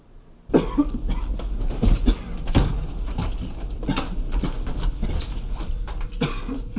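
A man coughing hard in a sudden, sustained fit of rapid, ragged coughs that starts about half a second in.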